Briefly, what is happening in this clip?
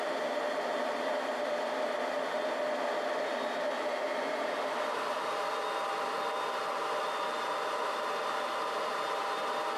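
Steady noise of jet aircraft in flight, heard from inside the aircraft.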